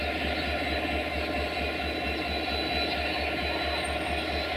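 Locomotive standing and running steadily: a constant mechanical drone with a low throb about five times a second.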